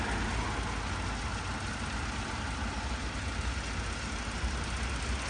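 Steady low rumble of background noise with a faint hiss over it, with no distinct knocks or clicks.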